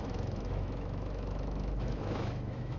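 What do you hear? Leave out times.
Motorhome rolling off a ferry's ramp, heard from inside the cab: a steady low rumble of the vehicle and the ramp under its wheels.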